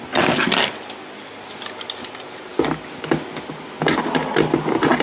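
Handling noise of tongue-and-groove (channel-lock) pliers being brought to and set on a brass water-supply fitting: a short rustle about half a second in, then scattered sharp clicks and metal knocks, coming thicker near the end.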